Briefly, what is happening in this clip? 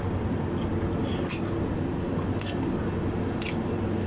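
Close-up eating sounds.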